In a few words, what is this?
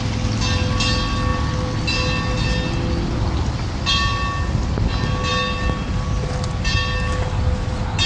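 bell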